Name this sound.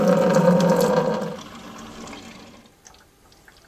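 coolant pouring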